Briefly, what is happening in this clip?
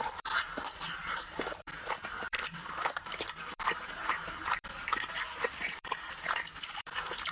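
Close-miked eating sounds: a person chewing and smacking through hand-eaten mouthfuls of rice and curry, with wet squelches of fingers working the rice and gravy. A steady run of small wet clicks.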